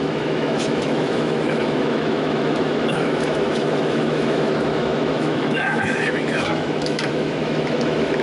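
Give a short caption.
Steady drone of an electric shop fan, with a few brief metallic clicks and taps from a wrench working the rear differential's pinion-shaft lock bolt.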